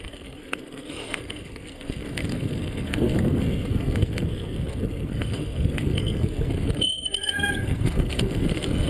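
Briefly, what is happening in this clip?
Mountain bike rolling down a gravel and dirt track, tyres crunching over stones and the bike rattling, with wind noise.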